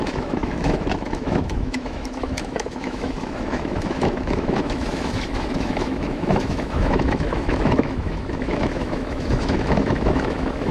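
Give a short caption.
Mountain bike ridden over a rough, stony trail: tyres rumbling and the bike rattling with constant small knocks, with wind rushing on the camera microphone.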